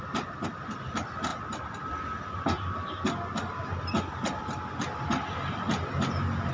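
Outdoor park exercise machine worked by its overhead handles, giving irregular sharp clicks, about two or three a second, over a low mechanical rumble.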